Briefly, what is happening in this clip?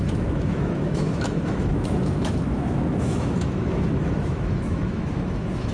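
Steady low rumble inside a New York City subway N train car, with scattered clicks and knocks from passengers moving through the car.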